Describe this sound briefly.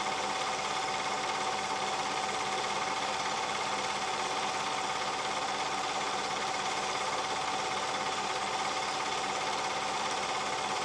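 Steady, rapid mechanical clatter with a constant whine, unchanged through the whole stretch: the running sound of a film projector.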